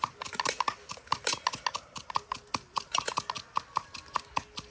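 Wooden pestle pounding in a wooden mortar: a quick, uneven run of sharp knocks, about five a second, mixed with a knife clicking against a plate as onions are sliced.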